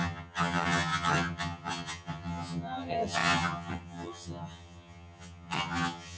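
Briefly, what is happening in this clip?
Hand saw cutting a wooden strip in a plastic miter box.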